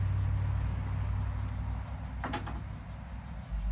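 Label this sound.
vehicle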